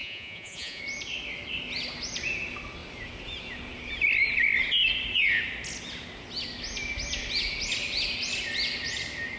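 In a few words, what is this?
birds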